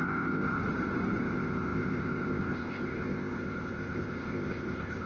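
Jet airliner cabin noise during descent on approach: a steady rush of engine and airflow sound from inside the cabin, with a constant high whine over it.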